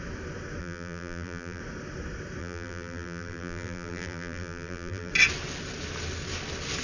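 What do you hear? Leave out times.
An egg tapped sharply against the rim of a small stainless steel bowl and cracked open, a few quick knocks, with a couple of faint clicks later.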